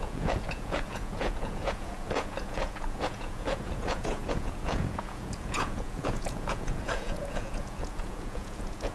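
A person chewing crunchy food close to the microphone: crisp crunches a few times a second, thinning out near the end.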